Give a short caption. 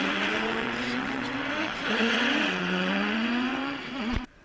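Race cars' engines revving up and down in several rising and falling pitches as the cars slide through a snow-covered corner.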